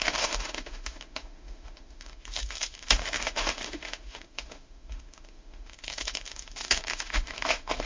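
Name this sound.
foil wrapper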